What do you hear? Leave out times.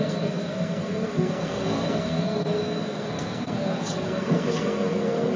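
BKM 321 trolleybus traction motor whining as heard from inside the cabin.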